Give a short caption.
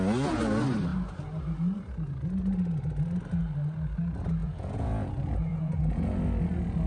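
Enduro dirt bike engine revving in rising and falling sweeps.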